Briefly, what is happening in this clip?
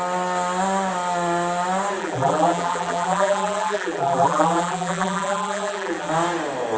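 Two-stroke chainsaw cutting through a tree trunk. The engine pitch dips again and again as the chain bogs in the wood.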